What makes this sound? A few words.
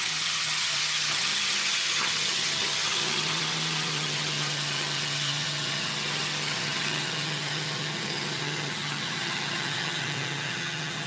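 truck engine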